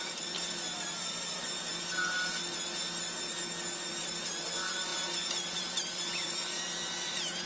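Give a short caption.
Electric hand planer running and shaving the edge of a thick wooden slab, its whine wavering as the blades bite.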